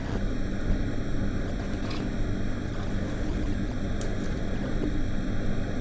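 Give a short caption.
A steady low rumbling drone, with a couple of faint clicks part-way through.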